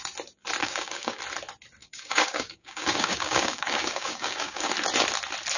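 A clear plastic packaging bag crinkling and crackling as it is handled, with short pauses about a half, one and a half and two and a half seconds in.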